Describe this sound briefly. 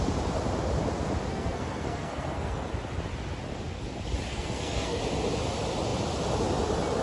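Ocean surf: small waves breaking and washing up a sandy beach.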